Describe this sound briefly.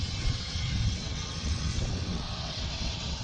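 Angle grinder cutting through a steel exhaust pipe: a loud, steady cutting hiss over the motor's whine, which sags in pitch and recovers several times as the disc bites.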